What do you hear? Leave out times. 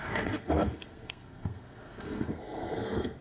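Handling noises: scattered rustling and scraping with light clicks and knocks.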